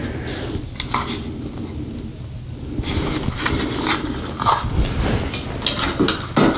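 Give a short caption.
Scattered light clicks and rattles of a ceiling fan's receiver box and its wires being handled and fitted up into the ceiling mounting bracket.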